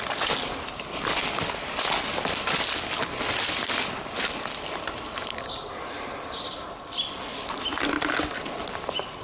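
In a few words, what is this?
footsteps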